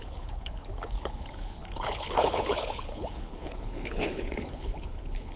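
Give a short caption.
Water splashing and sloshing in short, irregular bursts as a hooked smallmouth bass thrashes at the surface in the shallows, over a steady low rumble.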